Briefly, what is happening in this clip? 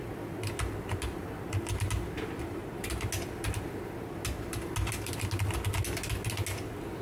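Continuous typing on a 7sPro keyboard fitted with Yushakobo Fairy silent linear switches and Keychron double-shot PBT keycaps. The keystrokes are soft, muted clicks with low thuds, falling in an uneven stream.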